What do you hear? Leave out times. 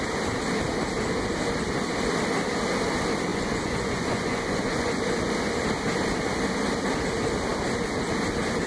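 KCSM train running through a rock tunnel: a steady, loud noise of wheels on rail and machinery, closed in by the tunnel walls.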